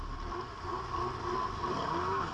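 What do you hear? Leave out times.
Jet ski engine running steadily at speed, with water rushing and spraying off the hull.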